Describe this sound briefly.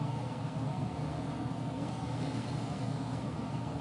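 A steady low background hum.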